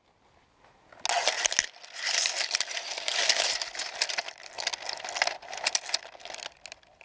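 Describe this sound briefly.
Pine branches and needles rustling and crackling against the camera as the wearer shifts among them.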